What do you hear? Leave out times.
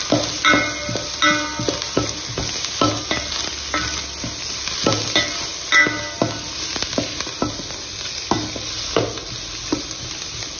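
Vegetables stir-frying in a pan, sizzling quietly.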